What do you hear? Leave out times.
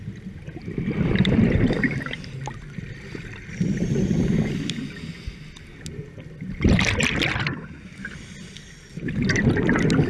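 Scuba diver breathing through a regulator, heard underwater through the camera housing.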